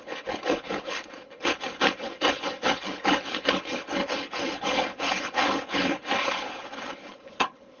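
A serrated bread knife sawing back and forth through a crusty baguette on a wooden board: a steady run of scraping strokes, several a second, that begins just after the start and thins out near the end.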